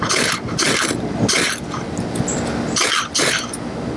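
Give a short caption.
Ferro rod struck over fatwood tinder: about a dozen quick rasping scrapes, often in pairs, as the sparks fail to catch yet.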